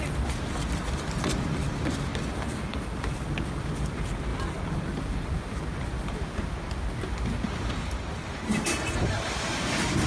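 Outdoor ambience: a steady low rumble with wind on the microphone and faint voices.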